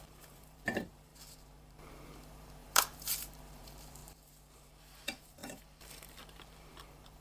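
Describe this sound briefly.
Crisp cream-filled wafer (ETi Dare with lime cream) handled in gloved fingers: a dry rustle and scrape.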